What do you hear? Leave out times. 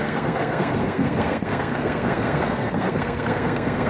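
Lada Niva 4x4s driving along a muddy, rutted dirt track: steady engine and tyre noise with many small knocks and rattles as the car rides over the ruts.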